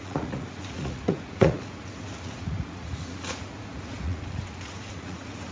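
A few knocks and clunks from the sewing machine being handled out of its packing, the loudest about one and a half seconds in, over a steady low hum.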